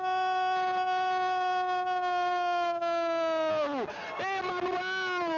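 A Portuguese-language football commentator's long drawn-out goal cry, "Gooool", held on one steady note for about four seconds before falling away. Shorter shouted calls follow it.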